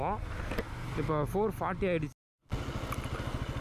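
Motorcycle engine running while riding, a steady low drone under a man's talk. The sound drops out completely for about a third of a second just past the middle, then comes back with the engine as an even, rapid low pulsing.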